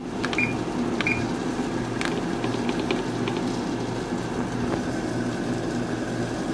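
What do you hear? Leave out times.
Battered cod frying in butter and oil under a glass lid, with a steady sizzle.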